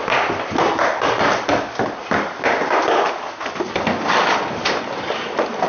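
Handling noise from a camcorder carried by someone running: irregular knocks, several a second, and rubbing of the microphone against clothing.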